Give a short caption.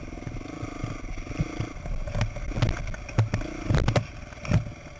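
Dirt bike engine running at varying throttle, its note rising and falling, while the bike rattles over a rocky trail with frequent knocks and clatter from the chassis and suspension.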